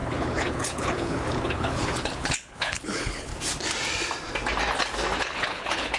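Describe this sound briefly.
Steel frame of a Harbor Freight 1-ton folding shop crane being folded for storage: repeated metal clanks, knocks and rattles as the boom, legs and pins are handled.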